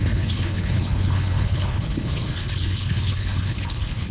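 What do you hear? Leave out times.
Liquid cleaner poured from a plastic bottle into an engine's oil filler neck, trickling and splashing down into the engine, over a steady low hum.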